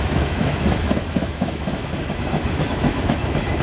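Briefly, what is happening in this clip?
Loaded coal hopper cars rolling past with a steady low rumble and clicking over the rail joints. A train horn sounds in several blasts, some long and some short, over the first two-thirds or so.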